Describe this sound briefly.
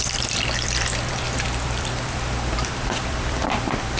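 Liquid soup base squeezed from a plastic pouch through its spout into a hotpot of ingredients: a faint pouring and dribbling.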